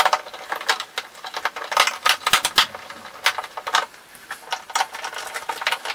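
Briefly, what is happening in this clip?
Hand screwdriver turning the screws that fix a new evaporator cover to the back wall of a fridge, giving rapid clicking and rattling in bursts with short pauses.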